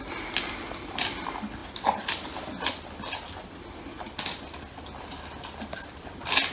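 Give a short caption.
Rottweiler-mix dog eating from an earthenware bowl on a tile floor: faint, irregular crunches and clicks of chewing and of food knocking in the bowl.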